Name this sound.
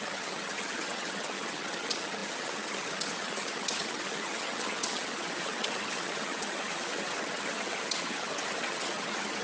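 rain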